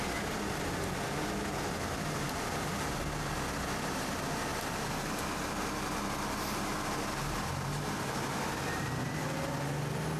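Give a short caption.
Diesel engine and road noise inside the lower deck of an Alexander Dennis Enviro 500 double-decker bus at highway speed, a steady drone.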